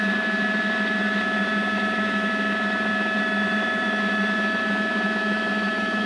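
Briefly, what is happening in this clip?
Steady low-level hum with several thin steady tones above it, heard through the live news broadcast feed.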